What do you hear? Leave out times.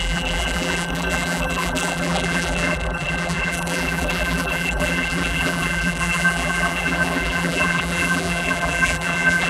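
Canadian Pacific double-stack intermodal freight train rolling past.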